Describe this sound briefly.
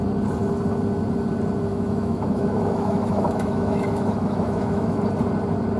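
Blomberg WNF9448 front-loading washing machine turning its drum full of wet bedding during a rinse, the motor giving a steady hum with a few even tones and water sloshing through it.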